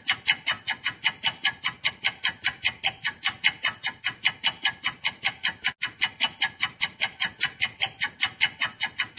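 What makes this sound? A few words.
ticking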